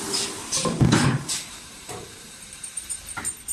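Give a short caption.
Automatic CNC wood-turning lathe working: a steady machine hum with a high hiss.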